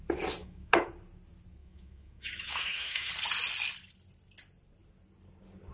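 Two short knocks, then water running for about a second and a half, starting and stopping sharply.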